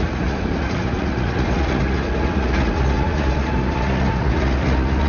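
Military truck running while being driven, heard from inside the cab: a loud, steady low rumble of engine and drivetrain.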